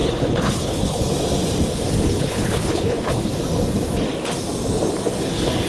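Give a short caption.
Vintage electric tram running along its track, heard from the open upper deck: a steady rumble and hiss from the wheels on the rails, with a few sharp clicks.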